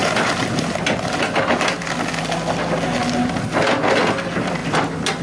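Excavator engine running steadily under load while wood cracks and splinters in a series of sharp snaps, a tree or stump being broken and torn out.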